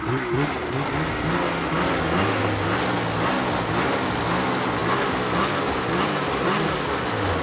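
Ski-Doo snowmobile's two-stroke engine being revved in repeated throttle blips, its pitch rising and falling again and again while it puts out exhaust smoke.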